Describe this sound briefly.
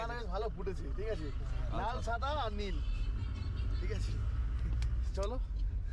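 Steady low rumble of engine and road noise inside a Tata Sumo's cabin as it drives.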